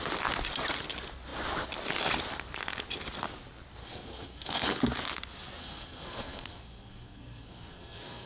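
Crinkling rustle of a padded winter suit and crunching on snowy ice as a kneeling ice angler shifts and reaches, in irregular bursts for about six seconds, loudest about one second and four and a half seconds in, then quieter.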